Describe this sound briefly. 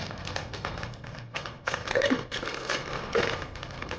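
A plastic snack bag crinkling as spicy cassava chips are shaken out of it and clatter into a plastic jar, in a dense dry crackle with louder rustles now and then.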